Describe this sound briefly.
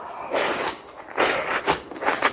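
Close-up crunchy chewing of raw vegetables, a quick string of short, crisp crunches.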